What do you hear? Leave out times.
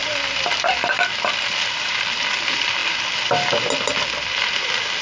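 Onions and chopped banana stem frying in oil in a steel wok, sizzling steadily, with the metal ladle clicking and scraping against the pan now and then as they are stirred.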